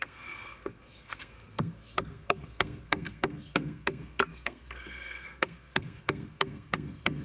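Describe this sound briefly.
A light wooden mallet striking the wooden handle of a Stryi carving gouge, driving the blade into a timber beam.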